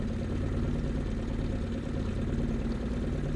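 Small outboard motor running steadily at trolling speed: an even engine hum with no change in pitch.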